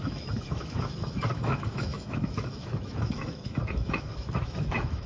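A team of Belgian draft horses pulling a weighted sled across a dirt arena: irregular thuds and scuffs of hooves digging into loose dirt over the rumble of the sled dragging.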